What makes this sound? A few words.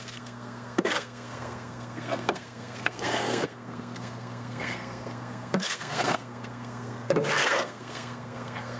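shovel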